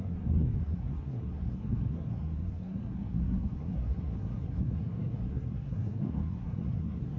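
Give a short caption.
Shinkansen Hikari train heard from inside the passenger cabin: a steady low rumble of the train running on the rails, with several brief louder knocks from the wheels and track.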